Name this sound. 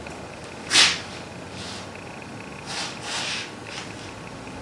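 sniff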